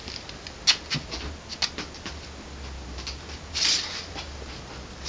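A kitten pawing and nosing at a sheet of paper on carpet: a few light ticks and taps in the first half, then a short papery rustle about three and a half seconds in.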